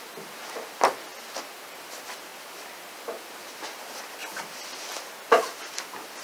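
Hands handling and spreading a cloth on a table, with soft rustling and a few sharp clicks and taps, the loudest about a second in and again about five and a half seconds in, as a deck of cards and coins are set down on the cloth.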